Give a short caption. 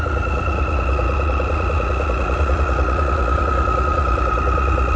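A boat engine running steadily, a low throb with a high whine over it.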